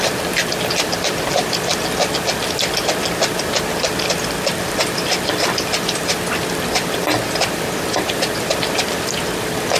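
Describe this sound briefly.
Eating sounds: a metal fork clicking and scraping against a ceramic bowl, with chewing in between.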